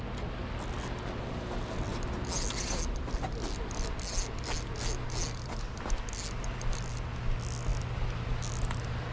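Fishing reel being cranked, its mechanism giving off irregular bursts of ratcheting clicks.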